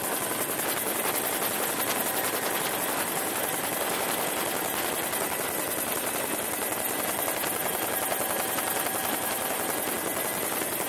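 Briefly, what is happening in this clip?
Bell UH-1 Huey helicopter in flight, heard from the cabin by the open door: a steady, loud turbine-and-rotor noise with several held whining tones and a fast, even rotor beat.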